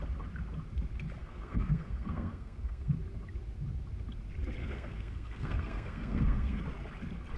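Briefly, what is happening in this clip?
Blue plastic tandem kayak on the water.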